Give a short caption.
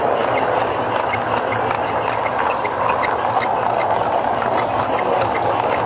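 G-scale garden railroad train running along its track, heard from a car of the train: a steady rolling rumble of wheels and drive.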